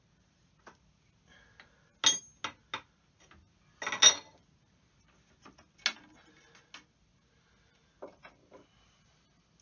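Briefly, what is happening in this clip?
Hand tools and steel parts clinking and knocking against a lathe's metal chip tray and shafts as an adjustable spanner is used and set down: a scatter of sharp metallic knocks.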